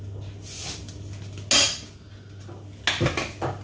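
Kitchen utensil and container sounds: one sharp clink a little under one and a half seconds in, then a few lighter knocks near the end, as a salt container is handled over a cooking pot and set back on the worktop. A low steady hum runs underneath.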